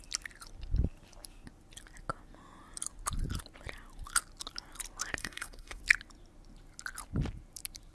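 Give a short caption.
Close-miked wet mouth sounds: sticky clicks and smacks of chewing gum and lips right at a handheld recorder's microphones, scattered throughout, with a few low thumps in between.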